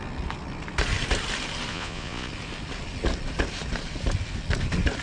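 Trek Fuel EX 7 mountain bike rolling over a sandy dirt trail, heard from an action camera on the ride: a steady rush of tyre and wind noise with scattered knocks and rattles from bumps and the bike's parts. It gets louder about half a second in.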